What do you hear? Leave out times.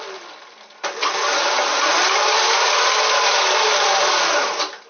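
Lightning Rods Big Block electric motor and chain drive whining as the bike's rear wheel spins off the ground. The whine first winds down with falling pitch.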